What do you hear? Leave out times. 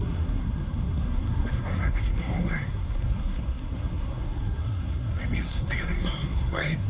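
A moving vehicle's steady low road and engine rumble, heard inside the cabin.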